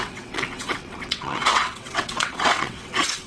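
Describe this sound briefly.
Close-miked crunching of a ball of packed crushed ice being bitten and chewed.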